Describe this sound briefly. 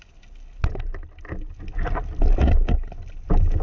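Underwater sound heard from a diver's camera.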